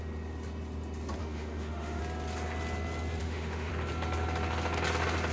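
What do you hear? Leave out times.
CAT 299D3 compact track loader's diesel engine running under load, driving a CIMAF drum mulcher: a steady low drone with whining tones that drift in pitch.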